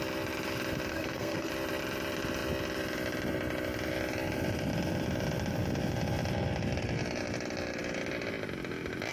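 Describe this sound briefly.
Two-stroke engine of a Rovan Baja RC buggy being tested after a carburetor overhaul.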